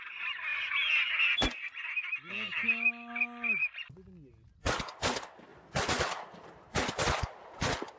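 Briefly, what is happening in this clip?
A flock of ducks calling in a dense, high chatter, broken by single shotgun shots.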